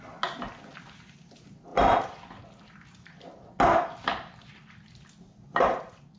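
A wooden spoon stirring a fruit salad in a glass bowl, knocking against the bowl about seven times. The loudest knocks come about two and three and a half seconds in.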